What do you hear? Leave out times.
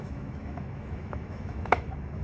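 A dog chewing on a raw deer leg.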